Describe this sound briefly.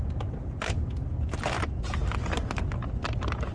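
Clear plastic transfer film crinkling and crackling in irregular bursts as hands handle it and peel it back from a vinyl decal, over a steady low hum.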